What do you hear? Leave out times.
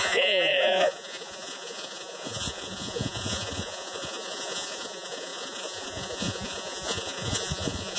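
Hand saw cutting through a sapling stem low to the ground in a run of sawing strokes, with dry leaves rustling.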